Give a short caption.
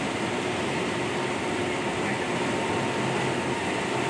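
Maize silage baler-wrapper machine running, a loud, steady mechanical noise with a few faint steady hums that does not let up.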